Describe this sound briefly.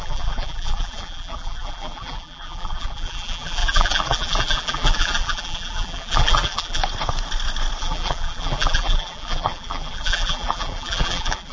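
Rocky Mountain Thunderbolt mountain bike ridden fast over a rough dirt trail: a continuous rattle of sharp knocks and clicks as the tyres, frame and chain jolt over roots and stones.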